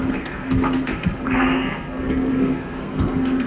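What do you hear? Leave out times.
Computer keyboard being typed on: faint, irregular key clicks as a short sentence is entered.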